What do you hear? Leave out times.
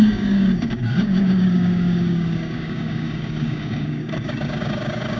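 Radical SR3 race car's motorcycle-derived four-cylinder engine on a lap.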